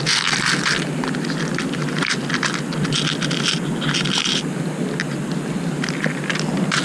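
Hands handling fishing tackle: a foam case and a clear plastic compartment box of small metal tackle being opened and picked through, giving quick plastic clicks, rattles and rustles. These come thickly in the first half, then thin out to a few single clicks.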